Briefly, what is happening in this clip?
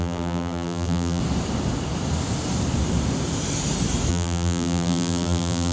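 High Speed Train pulling away: coaches rolling past with a steady high whine over the rumble.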